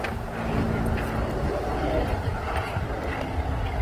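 Footsteps on a dirt trail over a steady low rumble, with a few faint steps about a second apart.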